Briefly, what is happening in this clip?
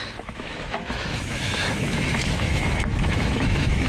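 Mountain bike rolling down a dirt trail, heard from a helmet camera.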